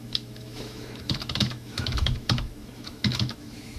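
Computer keyboard being typed on, keys clicking in short irregular clusters of a few strokes with pauses between, over a faint low steady hum.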